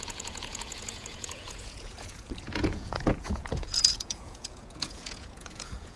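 Wind and water around a fishing boat on open water. A quick run of heavy thumps comes about two and a half seconds in.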